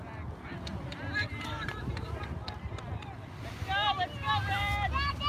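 Distant voices shouting across an open sports field, over a low wind rumble on the microphone. The calls become clearer and higher-pitched over the last second and a half.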